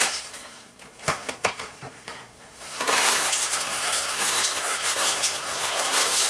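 Dry bow-tie pasta poured from its cardboard box into a pot of boiling water: a steady rush of pieces falling that starts about two and a half seconds in. Before that come a few clicks and knocks as the box is handled.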